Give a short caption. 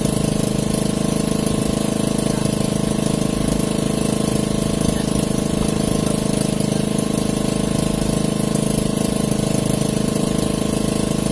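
A fishing boat's engine running steadily at an even, unchanging pace.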